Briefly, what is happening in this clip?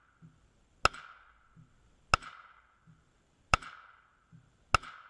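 Robinson Armament XCR-L semi-automatic rifle firing 7.62×39mm Romanian surplus rounds.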